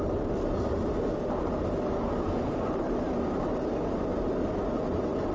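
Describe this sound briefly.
Docklands Light Railway train running steadily through a tunnel, heard from on board: an even rumble of wheels on rails and running gear, with a faint steady whine held throughout.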